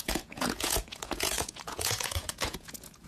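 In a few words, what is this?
edible paper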